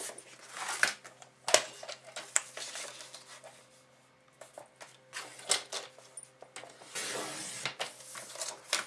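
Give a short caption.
Paper-craft handling of white cardstock with a Fiskars sliding paper trimmer: scattered taps and clicks as the sheet and trimmer are moved on the cutting mat.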